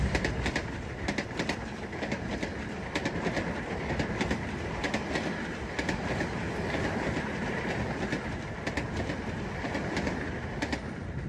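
A KAI express train passing at speed, a CC206 diesel-electric locomotive followed by a long rake of passenger coaches: a steady rush of running gear with the wheels clicking rhythmically over the rails. It falls away sharply near the end as the last coach goes by.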